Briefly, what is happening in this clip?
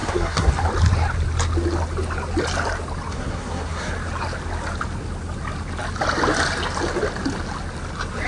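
Seawater sloshing and splashing against the rocks of a jetty.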